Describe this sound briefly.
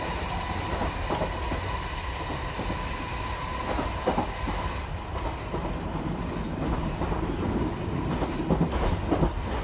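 Chikuho Electric Railway 3000 series car's nose-suspended (tsurikake) traction motors groaning at speed, heard inside the car through open windows.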